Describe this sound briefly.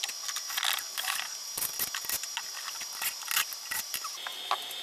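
Small metal clicks, taps and rattles of Torx screws and a cordless driver being handled while a battery pack's plastic cover is unscrewed.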